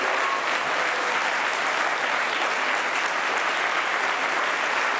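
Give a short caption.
An audience applauding steadily and at length, a dense, even clapping that does not let up.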